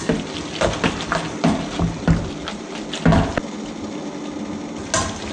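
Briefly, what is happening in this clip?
Metal tongs clinking and scraping against a stainless steel mixing bowl as spaghetti is tossed with egg and cheese.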